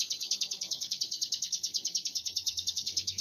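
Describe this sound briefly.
Ciblek gunung (a prinia) singing a continuous, very fast buzzing trill in the 'konslet' style, like an electric short-circuit.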